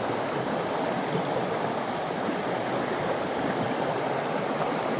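Steady rushing noise, even and without rhythm, with a faint tick about halfway through and a sharper click just before the end.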